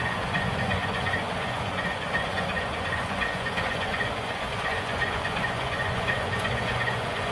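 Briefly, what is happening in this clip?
Model railway train running along the track as its coaches pull away: a steady mechanical rumble with a faint, pulsing high whine.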